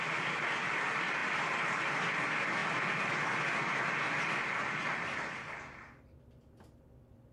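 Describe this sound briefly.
A loud rushing noise that gradually swells.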